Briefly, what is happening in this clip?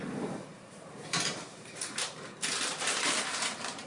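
Irregular clatter and rustling of household things being handled: a pull-out kitchen drawer full of food packets rummaged through, packages crinkling and items knocking together in uneven bursts.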